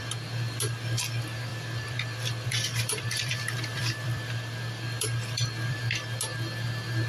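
Pot of sinigang simmering on an electric cooker: scattered, irregular small ticks and pops over a steady low hum.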